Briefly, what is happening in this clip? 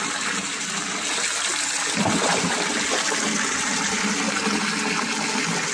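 Water running into a boat's livewell, a steady rushing and splashing.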